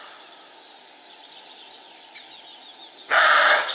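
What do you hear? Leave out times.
Male roe deer barking.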